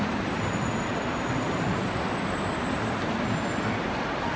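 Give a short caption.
Steady, even din of running machinery, with a faint high whine wavering in pitch above it, as an inkjet marker plotter prints garment pattern lines, its print head shuttling across the paper.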